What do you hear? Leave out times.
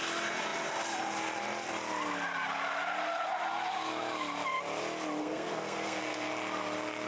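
1988 Ford Mustang doing a long burnout: the engine is held at high revs while the rear tyres spin and squeal against the pavement. The revs waver and dip a few times before climbing again.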